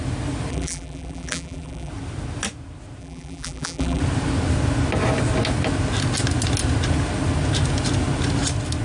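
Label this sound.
rifle parts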